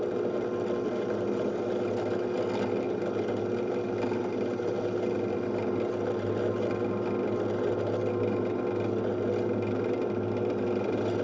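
Power drill running steadily as its bit bores through a plastic bottle cap.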